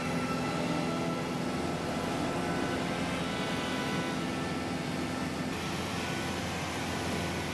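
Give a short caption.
Light single-engine propeller aircraft's engine and propeller droning steadily in cruise, heard from inside the cabin.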